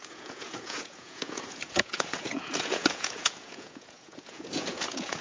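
Footsteps crunching through dry leaf litter and brush, with twigs snapping and branches brushing past; a cluster of sharp snaps comes between about one and a half and three and a half seconds in.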